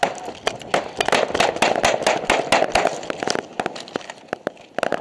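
Small-arms gunfire: many sharp shots in fast, irregular succession, densest in the first few seconds, easing off, then picking up again near the end.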